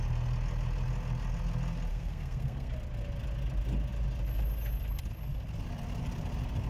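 Kato 20-ton truck crane's diesel engine running steadily as the crane drives, a low rumble heard from inside the cab.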